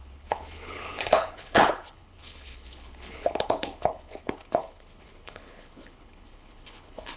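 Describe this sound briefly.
Handling noises from an oil filter cartridge and its threaded housing cap: a run of irregular light clicks, taps and knocks.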